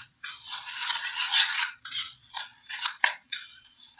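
Wire whisk stirring and scraping through crumbly semolina moistened with curd in a bowl: several long gritty swishes, with a sharp tap against the bowl about three seconds in.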